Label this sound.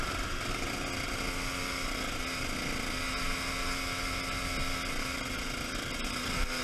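motorcycle engine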